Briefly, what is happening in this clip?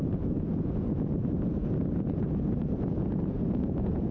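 Steady, loud wind rumble on the microphone, unchanging throughout.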